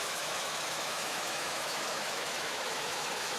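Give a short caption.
Yanmar tractor's diesel engine running as it pulls a Takakita RB-950W round baler picking up rice straw, the engine and baler working steadily.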